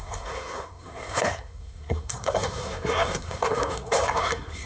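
Hands handling and opening a small box: rustling, scraping and light taps, with one sharp click about one and a half seconds in.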